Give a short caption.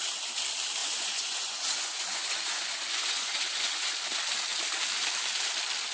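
Steady hiss of water falling and splashing into a pond, from a small fountain jet and the thin streams of a nearby cascade.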